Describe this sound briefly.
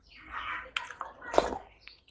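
Close-up eating sounds: chewing and wet mouth sounds as fingers wipe curry off a stainless steel plate and are licked clean.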